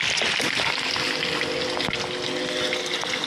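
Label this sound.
frying bacon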